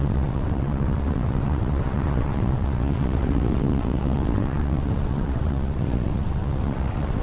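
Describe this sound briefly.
Steady low rumble of road and wind noise from a car driving along.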